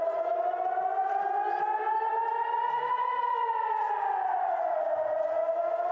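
Civil-defence air-raid siren wailing, its pitch slowly rising for about three seconds, falling for about two, then rising again: a warning of incoming rockets.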